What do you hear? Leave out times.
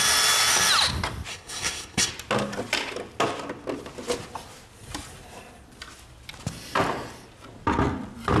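Cordless drill boring a starter hole into an elk skull.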